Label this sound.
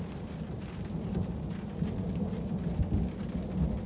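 thunder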